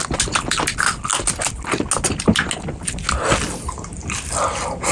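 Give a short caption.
Open-mouthed chewing and lip-smacking while eating chicken and rice in gravy by hand: a dense, irregular run of short wet clicks and smacks.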